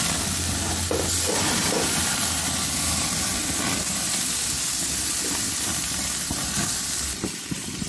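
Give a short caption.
Marinated strip loin and blade steaks sizzling on a barbecue grill, a steady hiss broken by a few brief knocks.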